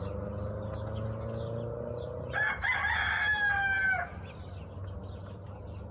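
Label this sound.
rooster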